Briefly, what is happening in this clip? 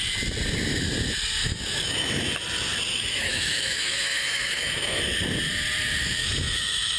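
Zip line trolley running fast along a steel cable, with a faint whine that climbs slowly in pitch, under loud wind buffeting the microphone.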